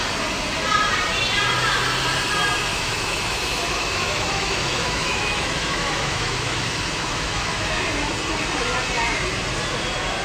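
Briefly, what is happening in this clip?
Hand-held hair dryer blowing steadily, drying a short buzz cut.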